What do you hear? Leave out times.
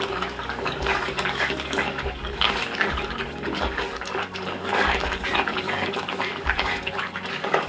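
Milk sizzling and bubbling as it cooks into roasted semolina and ghee in a pan, a steady crackling hiss, while a silicone spatula stirs and scrapes through the mixture.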